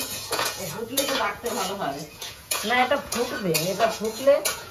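Pumpkin seeds frying in a lidded aluminium pan, popping and clicking against the metal in quick, irregular ticks, with a woman's voice over them.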